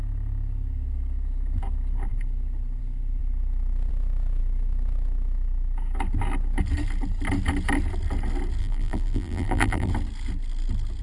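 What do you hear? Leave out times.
Steady low rumble in a small open fishing boat.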